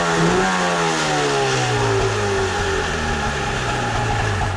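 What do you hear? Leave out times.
Rabbit two-stroke engine with a 72 mm bore, running at idle.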